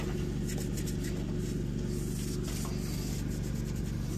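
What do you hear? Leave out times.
Microfiber rag rubbing along an aluminum window track, faint scuffs and light ticks over a steady low hum.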